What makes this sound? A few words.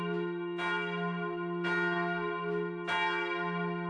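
church bell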